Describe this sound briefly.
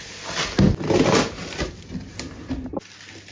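A cardboard box of flat-pack furniture being tipped and unpacked.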